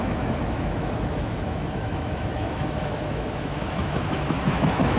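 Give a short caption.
Freight train of autorack cars rolling past: the steady rumble of steel wheels on the rails with a rhythmic clickety-clack.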